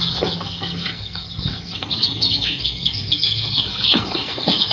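Young kampung super chicks peeping steadily, many high, short cheeps overlapping in quick succession.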